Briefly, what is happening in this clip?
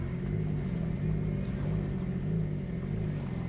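An engine idling steadily, a low drone whose pitch wavers slightly.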